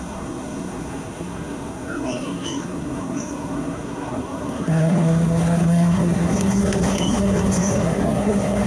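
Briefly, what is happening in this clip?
Motorboat engines droning steadily as boats cruise past on the lake, heard from shore.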